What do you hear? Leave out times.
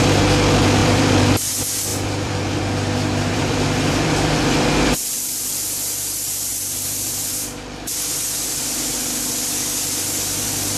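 Gravity-feed air spray gun hissing steadily as it sprays paint onto a car body, over a steady low hum.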